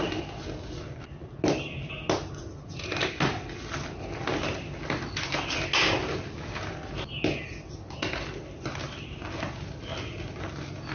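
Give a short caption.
Hands crumbling and squeezing dusty, reformed gym chalk: an irregular run of crunches and crackles with sharp snaps as chunks break apart, over the soft crunch of powder pressed in the fists.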